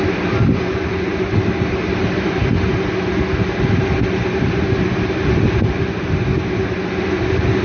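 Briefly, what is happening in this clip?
A steady mechanical hum with a constant low tone, like an electric motor or fan running, with scattered soft low thumps throughout.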